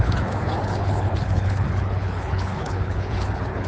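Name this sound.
crowd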